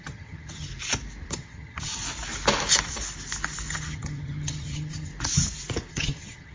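Pokémon trading cards handled and slid together on a cloth playmat: faint rustling with a few light taps and clicks as the cards are gathered.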